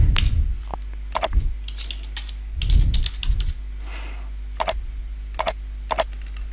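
Computer mouse clicks, each a crisp paired click of press and release, spaced a second or so apart, with a short run of keyboard typing about one and a half seconds in. Low muffled rumbles come at the start and around two and a half seconds in.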